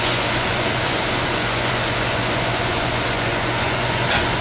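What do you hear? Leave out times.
A steady low hum with hiss runs throughout.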